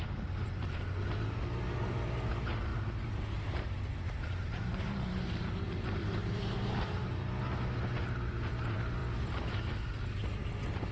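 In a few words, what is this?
vehicle engine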